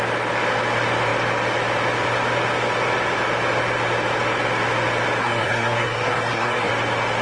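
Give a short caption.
Cessna floatplane's piston engine and propeller, heard from inside the cockpit, running steadily at low power as it taxis on the water.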